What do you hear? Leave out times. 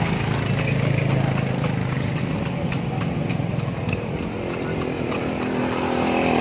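Hooves of the horse pulling a tartanilla, a horse-drawn carriage, clip-clopping on the paved street in an irregular run of sharp knocks.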